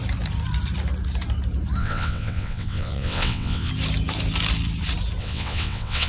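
Dry fallen leaves rustling and crackling faintly as a hand rummages through them, with a few sharper crackles near the end, over a low steady rumble.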